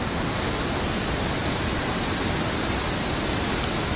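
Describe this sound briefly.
Waterfall and rapids rushing over rock ledges, close by: a loud, steady, unbroken rush of white water.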